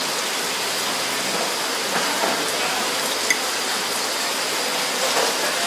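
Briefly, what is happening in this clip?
Tropical rain falling in a steady hiss, with a few short clicks and knocks scattered through it.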